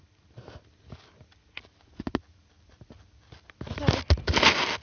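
Handling noise: scattered light clicks and knocks of small plastic toy figures being picked up and set down, then a louder stretch of rustling about four seconds in as the camera is moved, with two sharp knocks, the last one near the end the loudest.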